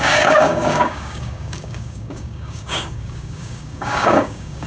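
Creaking and rubbing of wood on wood as a drilled branch piece is worked loose from a wooden bench vise, loudest in the first second. A few light knocks on the workbench follow, then a shorter creak a little after four seconds.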